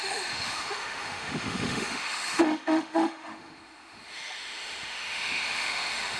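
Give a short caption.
Moving train: running rumble and hiss with repeated knocks from the wheels.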